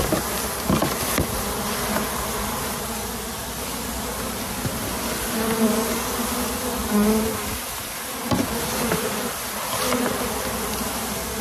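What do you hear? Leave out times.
A large mass of honeybees buzzing in a steady droning hum, with scattered sharp knocks and clicks over it.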